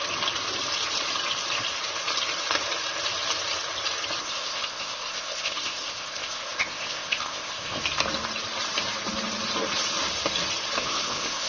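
Chopped onions sizzling in hot oil in a pan, a steady hiss with small crackles, as they fry to brown.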